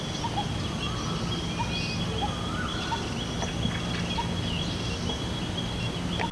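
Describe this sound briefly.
Early-morning countryside birdsong.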